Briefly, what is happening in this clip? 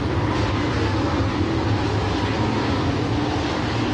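A field of dirt late model race cars running around the track, their V8 engines blending into one loud, steady drone.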